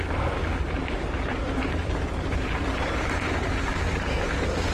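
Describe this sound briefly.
Wind rushing over the microphone during a bicycle ride, over a steady low rumble.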